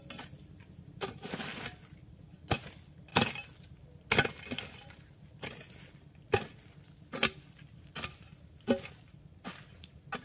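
Repeated blows of a hand tool, chopping about a dozen times at an uneven pace of roughly one a second, a few strokes trailed by a short scraping rustle.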